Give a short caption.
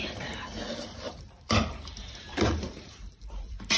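Kitchen utensils knocking and scraping against cookware, with a few sharp knocks.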